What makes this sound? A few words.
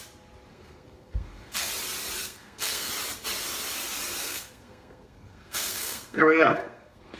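hairspray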